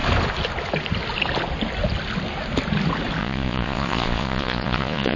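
Water lapping and small scattered splashes around a kayak being paddled, over a low steady rumble.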